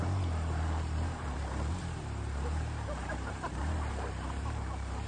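A vehicle engine running loudly and steadily, its pitch and level wavering slightly as the throttle changes.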